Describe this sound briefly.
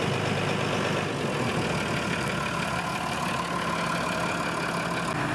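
Farm tractor diesel engines running steadily while pulling reversible ploughs through stubble.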